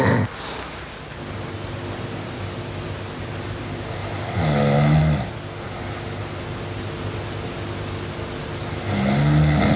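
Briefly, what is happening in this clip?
A man snoring in his sleep.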